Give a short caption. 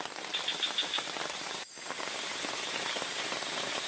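Heavy rain pouring steadily, a dense even hiss, with a few short high insect trills now and then.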